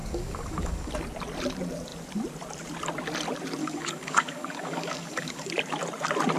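Canoe paddle strokes through calm lake water: the blade splashing in and pulling, with drips and small splashes off the paddle between strokes.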